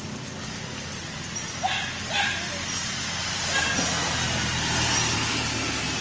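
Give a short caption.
Short animal calls and a few high, arching chirps over a steady background hum.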